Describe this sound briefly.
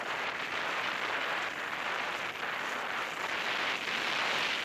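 Dirt bike engine running, heard as a dense rough noise mixed with wind buffeting on the helmet camera's microphone.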